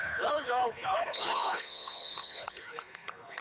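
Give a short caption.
Sideline spectators and coaches shouting and cheering during a football play.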